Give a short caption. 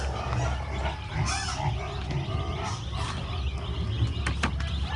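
Backyard chickens and pigs calling: a few short cries and squeals that bend up and down in pitch.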